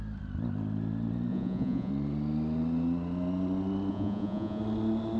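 Triumph Street Triple's three-cylinder engine accelerating, its pitch rising steadily from about half a second in for some five seconds.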